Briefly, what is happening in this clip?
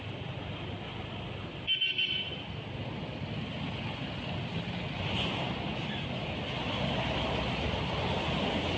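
City traffic heard from a moving motorcycle.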